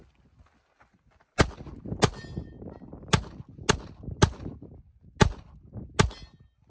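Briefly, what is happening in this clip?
Pistol shots fired at steel targets.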